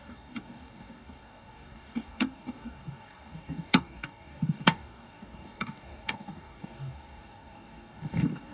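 Sharp clicks and light knocks of an electrical enclosure's door and triangular-key lock being handled, with the loudest two clicks about a second apart near the middle.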